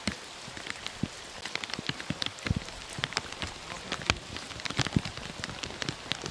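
Rain falling steadily on a wet, puddled street, with many separate drops heard as sharp taps over the steady hiss.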